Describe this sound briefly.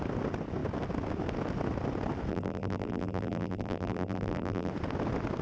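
Steady wind rush on the microphone of a camera mounted on the outside of a car at road speed, mixed with tyre noise on asphalt.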